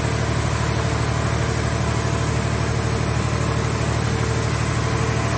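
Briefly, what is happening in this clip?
Mobile car baler's engine-driven hydraulic power unit running steadily while its grapple crane works, with an even low hum and a regular pulsing note.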